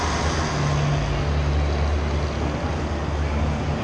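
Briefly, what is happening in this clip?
Propeller motors of a remote-controlled indoor blimp running close to the microphone.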